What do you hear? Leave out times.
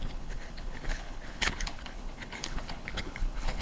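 Scattered small clicks, creaks and rubbing as a rubber grommet is pressed and squeezed into a hole in a plastic housing by hand, over a steady low hum.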